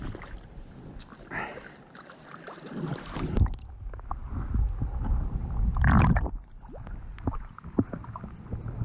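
Lake water splashing and sloshing around a swimmer. From about halfway through, the sound turns muffled, with a low bubbly rumble, as the microphone goes underwater, and it splashes again as it comes back up near the end.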